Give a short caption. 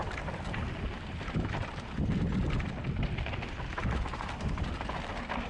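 Wind buffeting the microphone of a camera on a mountain bike riding down a dirt singletrack, with tyre noise and irregular knocks and rattles from the bike going over the rough trail.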